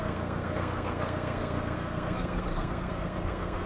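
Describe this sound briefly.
Narrowboat's engine running steadily as the boat cruises along the canal.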